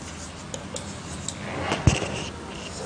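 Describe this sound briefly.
Felt-tip marker writing on a whiteboard: faint scratching strokes.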